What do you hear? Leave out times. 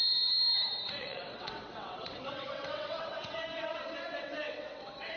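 Echoing gym ambience between volleyball rallies: players' and spectators' voices in the hall.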